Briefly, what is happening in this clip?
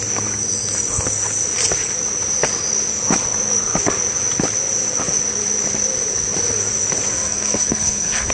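A steady, high-pitched insect trill in the rainforest, with scattered footsteps and clicks from people walking along a concrete path.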